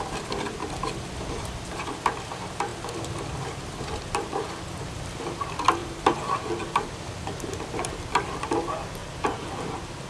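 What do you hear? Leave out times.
A spoon stirring in a stainless steel cup, with irregular light clinks of metal against the cup's sides while hot chocolate is mixed.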